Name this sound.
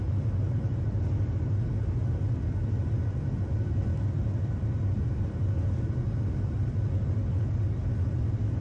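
jet engine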